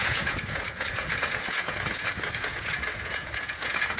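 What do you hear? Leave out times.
Bicycle rolling over a rough dirt track, its tyres crackling over grit, twigs and dry leaves, with a steady run of small clicks and rattles.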